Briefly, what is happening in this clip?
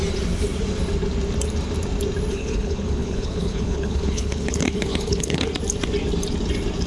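Chicken curry simmering in a clay pot over a wood fire in a clay stove: a steady bubbling, watery noise with a low rumble.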